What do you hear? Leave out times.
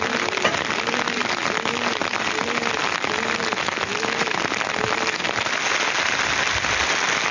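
Steady rain falling, an even hiss throughout.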